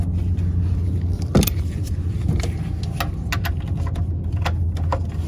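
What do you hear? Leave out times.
A few sharp clicks and knocks as the oil drain plug and tools are handled under the car, over a steady low hum.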